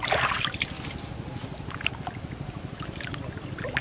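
Water splashing and trickling as hands work in shallow muddy pond water, with a louder splash about half a second in and a few short splashes after.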